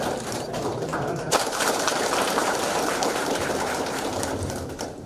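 Audience applauding: dense, steady clapping from many hands that fades away near the end.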